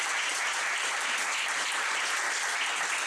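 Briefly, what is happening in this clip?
Audience applauding: dense, steady clapping from a roomful of people.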